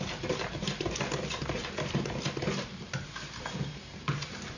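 A spoon stirring thick muffin batter in a plastic mixing bowl: quick, irregular scraping and tapping, with a sharper click about four seconds in.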